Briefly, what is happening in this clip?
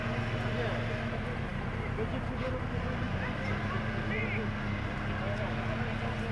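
Engine of a Volvo BV 202 tracked over-snow carrier running under load as it wades through deep mud and water.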